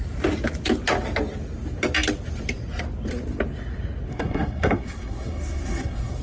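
Scattered plastic clicks and knocks of a pickup truck's headlight assembly being handled and pushed into its mounting bracket, about ten irregular sharp taps, with a brief rustle near the end, over a steady low hum.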